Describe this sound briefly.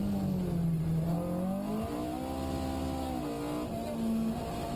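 Opel Kadett 2.0E rally car's four-cylinder engine at full effort, heard from inside the cabin. The revs climb and drop again and again as it shifts through the gears and comes off the throttle.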